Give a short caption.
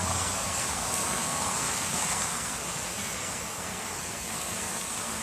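Gentle surf washing onto a sandy beach, a steady hiss.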